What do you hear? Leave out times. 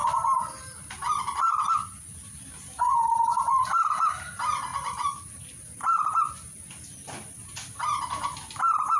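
Zebra dove (perkutut) singing.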